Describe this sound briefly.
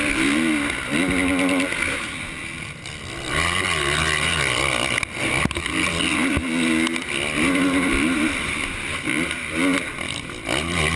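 Motocross race bike in the 450 class, heard up close from onboard, its engine revving hard and falling off again and again as the throttle is opened and rolled off. The pitch climbs and drops in quick surges.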